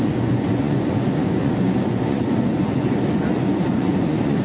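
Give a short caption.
Steady cabin noise inside a Boeing 767-300ER on approach: the engines and the airflow over the fuselage making a constant low rumble heard at a window seat over the wing.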